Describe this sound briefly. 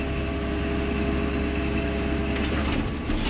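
Excavator engine running steadily with its hydraulics working, heard from inside the cab as the bucket digs and dumps dirt, with a few sharp knocks.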